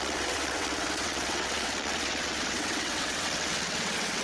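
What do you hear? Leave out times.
Military helicopter noise, steady and loud: a UH-60 Black Hawk hovering.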